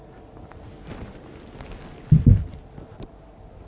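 A gas-strut lift-up bed platform being lowered shut, with faint rustling and handling noises and then one dull, low thump about two and a half seconds in as it comes down onto the frame.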